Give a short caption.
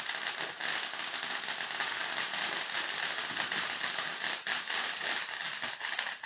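Fireworks crackling.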